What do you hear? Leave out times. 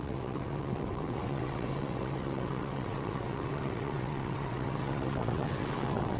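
Motor scooter engine running at idle.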